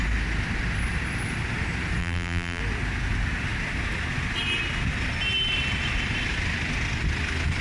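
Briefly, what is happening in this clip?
City street traffic noise: a steady, continuous rumble of passing cars and engines.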